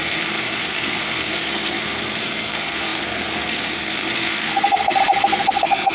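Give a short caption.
Motorized Gilbert Erector DEW Line Radar model running steadily with a constant motor-and-gear hum.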